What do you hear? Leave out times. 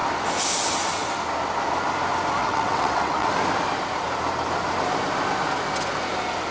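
Diesel engine of an 8x8 off-road trial truck working under load at crawling speed, its revs rising and falling as the truck climbs through deep ruts.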